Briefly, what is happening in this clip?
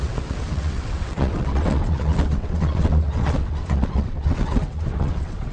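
Vehicle driving on a rough dirt track, a heavy low rumble with wind buffeting on the microphone.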